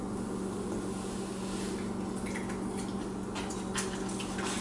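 A dog eating a piece of grilled chicken off a plate: wet chewing and licking, with small smacking clicks that come more often in the second half, over a steady low hum.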